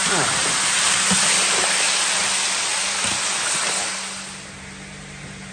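Guinea fowl pieces sizzling and browning in a large metal pan: a steady, dense hiss that drops to a lower level about four and a half seconds in.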